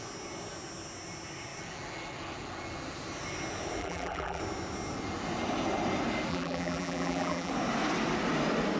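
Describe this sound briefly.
Jet airliner engines during landings.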